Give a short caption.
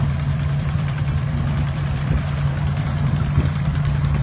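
Small red vintage tractor's engine running steadily at idle, a constant low hum.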